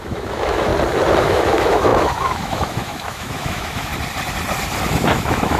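Wind buffeting the microphone over the steady wash of breaking surf. A louder rush of wind over the first two seconds drops off suddenly.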